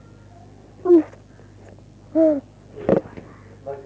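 A newborn baby giving two short cries about a second apart, the first falling in pitch. A brief sharp noise follows near the end.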